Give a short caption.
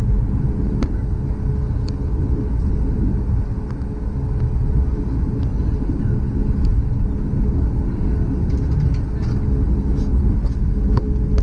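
Cabin noise of a Boeing 737 MAX taxiing: a steady low rumble from its CFM LEAP-1B engines at idle and the rolling airframe, with a faint steady hum.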